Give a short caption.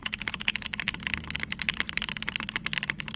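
Continuous typing on a Cake60 mechanical keyboard with lubed and filmed Gateron KS3 Yellow linear switches, a half FR4 plate and ePBT PBT keycaps.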